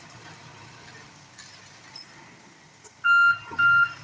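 Diesel dump truck's engine running at low idle, then about three seconds in its reversing alarm starts: loud, evenly spaced single-tone beeps, about two a second, three of them before the end.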